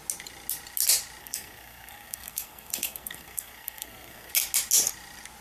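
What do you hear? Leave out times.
Needle-nose pliers clicking and snapping as they pick 3D-printed plastic support material off a printed part: short, sharp clicks in scattered clusters.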